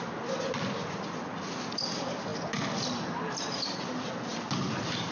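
A basketball knocking on a hard court surface during play: four separate, irregularly spaced knocks, the loudest near the end, over a steady background of court noise.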